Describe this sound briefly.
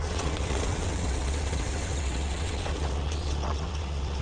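Ford Model T's four-cylinder flathead engine running as the car drives along, heard from the open cab as a steady deep drone with road and wind noise.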